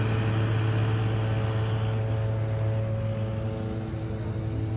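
Steady engine drone heard inside a bus: an even low hum with faint steady overtones, easing slightly in loudness in the second half.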